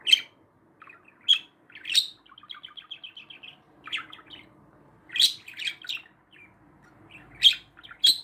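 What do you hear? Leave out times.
Budgerigars chirping.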